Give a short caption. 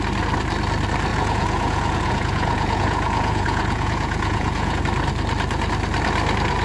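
Volvo BM 430 tractor's diesel engine running steadily under load, mixed with the fast, steady clatter of an IH sickle bar mower's reciprocating knife cutting standing oats.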